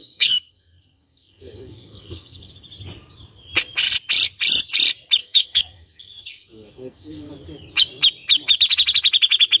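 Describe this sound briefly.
A caged grey-cheeked bulbul (cucak jenggot) sings in bursts of rapid, trilling, chattering notes.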